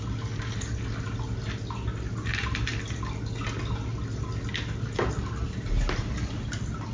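Irregular light clicks and taps from hamsters moving about their wire cage, with one sharper tap a little past halfway, over a faint steady hum.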